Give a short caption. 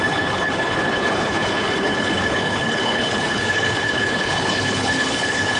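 Shinkansen trainset, an E3 series Komachi coupled to an E5 series Hayate, pulling out and gathering speed past the platform. Steady rolling noise carries a whine that rises gradually in pitch as the train accelerates.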